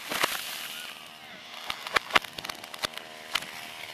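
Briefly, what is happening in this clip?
A chainsaw runs steadily.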